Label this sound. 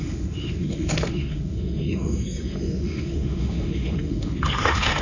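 wind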